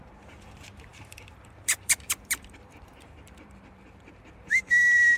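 Four sharp clicks in quick succession about two seconds in. Then, near the end, a person whistles: a short upward slide into one steady high note held for about half a second.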